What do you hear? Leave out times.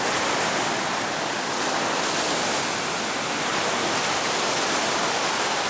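Ocean surf breaking and washing up a sandy beach.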